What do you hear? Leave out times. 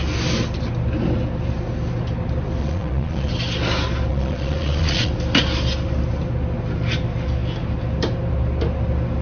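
Steady low electrical hum.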